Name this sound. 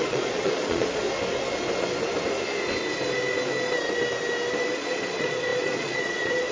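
belt sander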